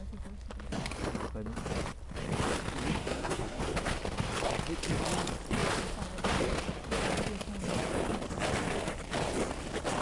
Differdange, Luxembourg - Walking in the snow
Walking in a iced snow, through a beautiful forest.
15 February 2015